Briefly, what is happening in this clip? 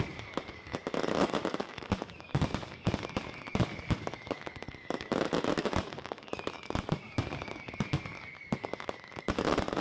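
Aerial fireworks going off in a dense, continuous barrage of crackling and bangs.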